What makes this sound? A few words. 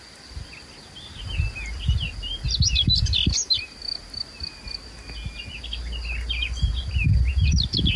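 songbird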